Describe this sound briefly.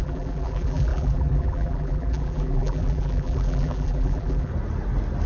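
Cabin drone of a Mitsubishi Montero Sport's diesel engine and tyre noise, heard from inside the cabin as the SUV climbs a winding hill road in a manual gear. A steady low rumble that swells and eases slightly, with a few faint ticks.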